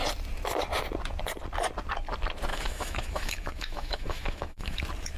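Close-miked eating: biting into and chewing chili-seasoned chicken, with many short clicks and smacks, and the scraping of tearing meat and plastic-gloved hands.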